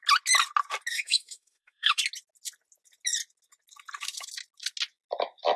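Irregular crinkly rustling and small clicks of small objects being handled, in short bursts that are densest at the start and then scattered.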